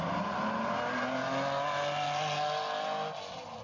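Race car accelerating hard away from the start line. The engine note climbs and drops back at each upshift, and it fades near the end.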